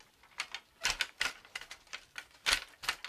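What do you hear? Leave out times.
Wooden hand loom being worked, giving irregular clusters of sharp wooden clacks and knocks.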